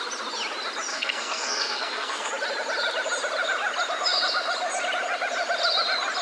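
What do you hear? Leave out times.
Dawn chorus of Australian bush birds recorded at sunrise: many birds calling and singing at once, a dense mix of short chirps and whistles.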